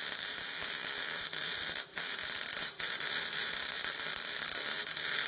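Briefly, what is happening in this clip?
MIG (gas metal arc) welder arc running a bead along the seam between wheel rims to fill a gap.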